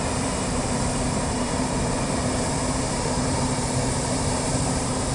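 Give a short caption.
Krone self-propelled forage harvester running under load while chopping standing maize for silage.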